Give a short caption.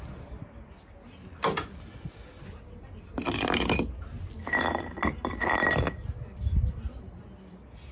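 Steel mason's trowel clinking and scraping against concrete and the edges of the paving stones while fresh mortar is spread and patted into a hole in a stone flag paving.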